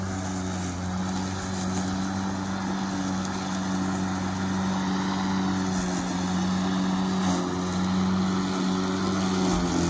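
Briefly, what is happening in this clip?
EGO cordless battery-powered lawn mower cutting grass.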